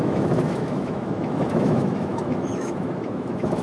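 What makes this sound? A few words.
car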